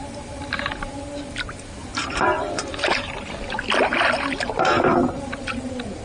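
Water splashing and dripping as a monofilament gill net is hauled hand over hand out of the water over the side of a wooden boat, with a few sharper splashes in the second half, two of them loud. A faint steady hum runs underneath.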